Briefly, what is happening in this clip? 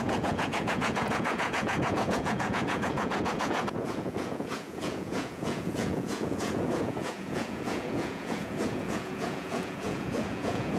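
LMS Black Five steam locomotive 44871 running at speed, its exhaust beats coming in a fast, even rhythm together with the wheel-and-rail noise of the carriages, heard from an open carriage window.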